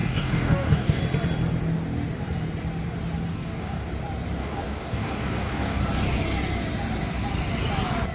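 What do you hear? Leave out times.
Road traffic: engines of passing vehicles with horns tooting.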